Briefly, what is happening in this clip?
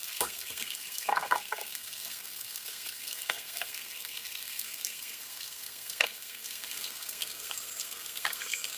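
Machete cutting and trimming thin bamboo strips against a log: irregular sharp cracks and taps of the blade biting into the bamboo, over a steady background hiss.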